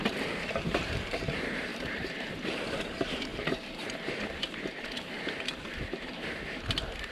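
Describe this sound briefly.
Mountain bike being ridden over rough ground.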